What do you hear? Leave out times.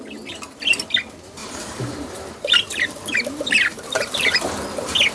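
Budgerigars chattering in many short, high chirps and warbles, the calls of a breeding flock with a pair mating.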